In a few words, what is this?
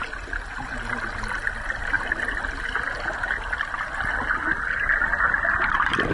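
water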